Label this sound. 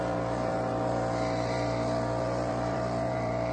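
leaf blower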